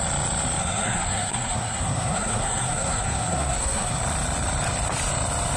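Steady outdoor background drone with a thin, steady high whine running through it. A faint click comes about a second in, and a sharper knock about four and a half seconds in.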